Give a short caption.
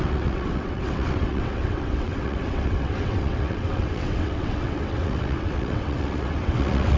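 Inside a moving Moscow metro car of the 81-717/714 'nomernoy' type: steady rumble of wheels on rail.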